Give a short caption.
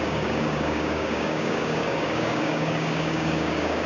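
Copper-concentrate filtration plant machinery running, with the conveyor loading filter cake into a railway wagon: a loud, steady industrial drone with a low hum.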